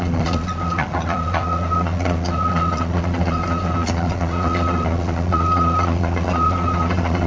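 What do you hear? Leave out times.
Cat 320CL excavator's diesel engine running steadily.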